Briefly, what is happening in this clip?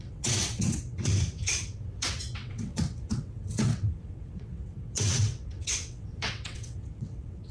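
Irregular short, sharp clicks and knocks, about twenty of them.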